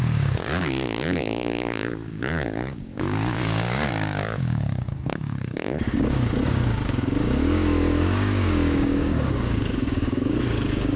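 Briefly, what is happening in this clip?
Dirt bike engine being ridden, its note rising and falling with the throttle.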